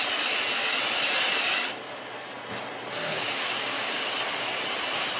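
Aerosol spray can hissing in two long sprays: the first stops about one and a half seconds in, and after a pause of about a second a second, slightly softer spray begins.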